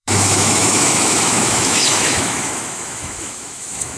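Small waves breaking and washing up a sandy beach, the wash fading away toward the end.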